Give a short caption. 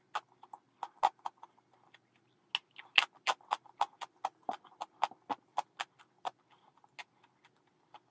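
Wet grey clay being chewed and squeezed and crumbled by hand. It makes sticky, crackly clicks in quick clusters, with short pauses between them.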